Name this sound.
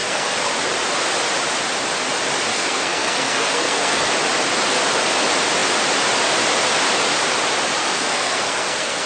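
ship wake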